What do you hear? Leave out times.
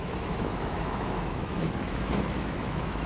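1928 Melbourne W2-class electric tram running past.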